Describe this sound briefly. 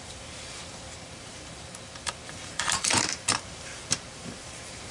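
Small clicks and taps of hands and hand tools handling the internal parts of an opened laptop around its cooling assembly.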